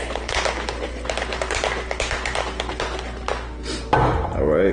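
Metal cocktail shaker shaken hard, its contents rattling in quick rhythmic clicks for about three and a half seconds. About four seconds in comes one loud sharp knock, then a brief ringing.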